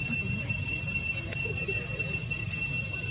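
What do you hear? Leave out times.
A steady, high-pitched insect drone, two even tones held without a break, over a low rumbling background.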